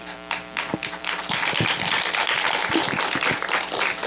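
A small audience applauding, starting about half a second in and growing fuller.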